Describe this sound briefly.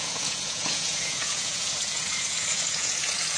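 Masala-coated small fish sizzling as they shallow-fry in hot oil in a pan, a steady hiss with a few sharp pops of spattering oil.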